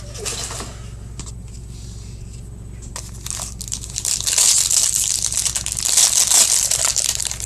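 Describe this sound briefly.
Foil wrapper of a hockey card pack being crinkled and torn open by hand.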